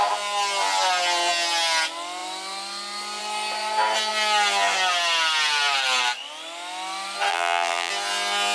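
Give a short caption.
Electric hand planer running as it is pushed along a wooden board, planing it down. Its motor whine dips in pitch as the blades bite on each pass and rises back as the load eases, over several passes with sudden jumps in level as the tool starts or lifts off.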